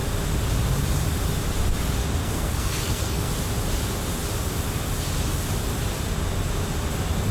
Cra., Medellín, Belén, Medellín, Antioquia, Colombia - inocencia fantasma
Este parque infantil se encuentra solo porque recién llovíó alrededor de las 5:45. DE allí se puede
deslumbrar la soledad que representa la ausencia de las inocentes almas de los niños jugando y
disfrutando de sus jóvenes vidas
4 September 2022, ~17:00